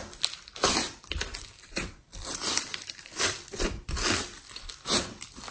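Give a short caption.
Hands kneading, squeezing and folding a large lump of glossy slime mixed with clay, glitter and foam beads: an irregular run of wet crackles, pops and squishes.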